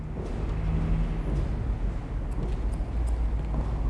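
A steady low rumble, with a few short, sharp snips of barber's scissors cutting wet hair held against a comb.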